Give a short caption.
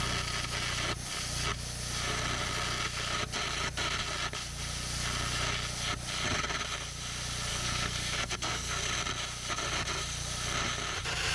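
Air carbon arc gouging: the arc crackles and hisses steadily as it cuts old welds off a loader bucket's ears, over a steady low hum.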